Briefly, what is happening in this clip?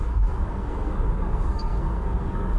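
Car driving through city streets.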